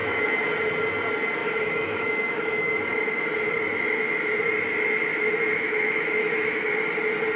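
A steady droning soundscape playing as the stage soundtrack: an even rushing noise with two unbroken held tones, one in the middle and one high.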